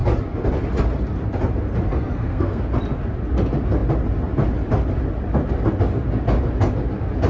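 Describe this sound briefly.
Wooden carriage of the Hythe Pier Railway's third-rail electric train rolling along the pier track: a steady low rumble with the wheels clicking over rail joints.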